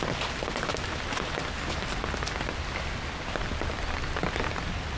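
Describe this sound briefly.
Steady rain: a constant hiss with many sharp, close drop hits scattered through it.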